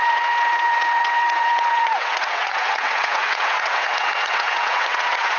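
Concert audience applauding steadily, with one person in the crowd holding a long, steady high whistle for about two seconds near the start.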